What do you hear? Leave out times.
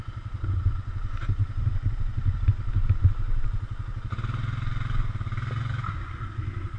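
ATV engine running while the quad is ridden over a rough wooded dirt trail.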